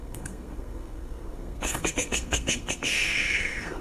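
Typing on a computer keyboard: a quick run of about eight keystrokes starting about two seconds in, followed by a short breathy hiss near the end.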